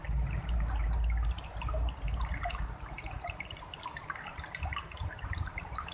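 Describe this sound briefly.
Shallow stream trickling and babbling over tree roots and stones, with a steady high-pitched tone running above it.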